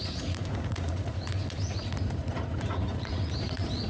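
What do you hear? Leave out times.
Small birds chirping over and over, with scattered sharp clicks.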